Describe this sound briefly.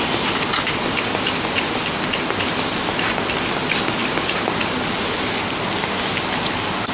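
Ragdoll cat lapping milk from a stainless steel bowl.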